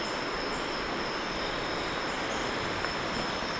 Tuban, Daren Township, 台東縣 - Follow the Aboriginal Hunters
Stream sound, Follow the Aboriginal Hunters walking along the old trail, Footsteps, goat sound